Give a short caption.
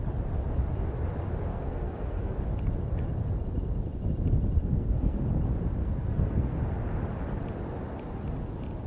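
Wind buffeting the microphone of a camera hanging on a high-altitude balloon's flight line.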